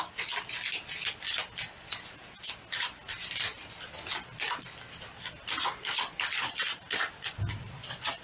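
Romance Angels oracle cards being shuffled by hand: quick, crisp card snaps and rustles, several a second, in irregular flurries with short pauses.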